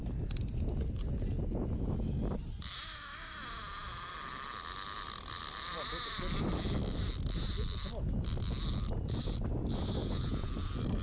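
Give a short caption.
Conventional fishing reel being cranked against a hooked kingfish, its gears ratcheting and clicking, with wind buffeting the microphone.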